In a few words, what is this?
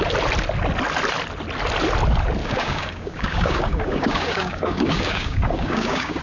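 wading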